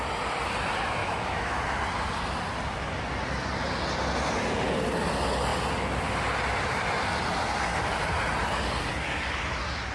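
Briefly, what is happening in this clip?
Road traffic going by on the road beside the pond.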